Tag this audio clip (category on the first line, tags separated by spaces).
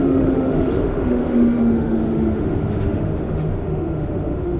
Sound effects > Vehicles
tramway vehicle